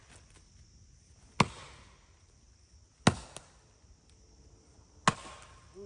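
Axe chopping into the trunk of a standing dead red oak: three sharp strikes roughly two seconds apart, biting into very hard dead wood.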